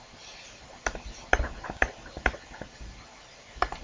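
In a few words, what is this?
writing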